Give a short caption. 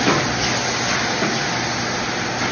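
Automatic sachet packaging and cartoning machinery running: a steady mechanical noise.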